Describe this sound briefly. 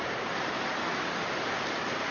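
Steady rain falling on leaves and garden plants, an even, unbroken hiss.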